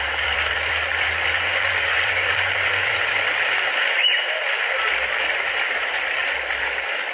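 Large theatre audience laughing and applauding at a punchline, a steady wash of clapping and laughter that eases slightly toward the end.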